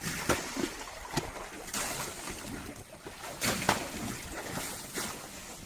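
Soapy water splashing and dripping as a shampoo-soaked cloth is wiped and squeezed over a motorcycle's seat and body, with several short, louder splashes.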